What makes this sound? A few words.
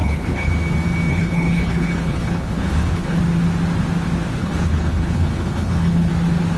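hammer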